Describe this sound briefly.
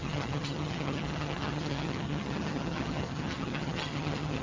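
Cab noise of the steam locomotive V-820 under way: a loud, steady din of the running locomotive and its wheels on the rails, with scattered sharp clanks.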